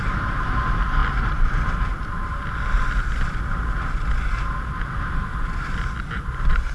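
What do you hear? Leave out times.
Wind buffeting a GoPro's microphone as a skier runs downhill, with skis hissing and scraping over packed, groomed snow.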